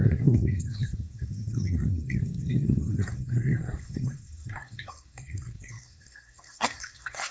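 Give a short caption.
Water splashing and dripping as a fishing net is hauled by hand out of a river into a small boat, over a low, uneven rumble.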